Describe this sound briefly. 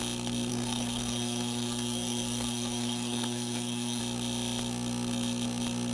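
AC TIG welding arc on 16-gauge aluminum, powered by a 40-year-old Lincoln AC 180 buzz box at 55 amps with an Arc Pig high-frequency stabilizer.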